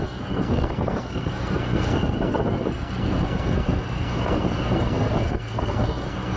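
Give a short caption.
Oliver farm tractor's engine running steadily under way as the tractor is driven, with a steady high whine over the engine note.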